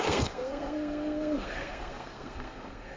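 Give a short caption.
Water splashing and churning as a person wades through a deep river.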